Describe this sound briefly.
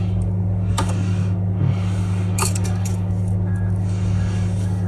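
A few light clicks of small parts and tools being handled inside an opened smartphone during repair, over a steady low hum.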